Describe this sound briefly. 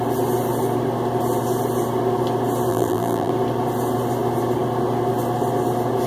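Water running steadily from a tap, with a few faint splashes.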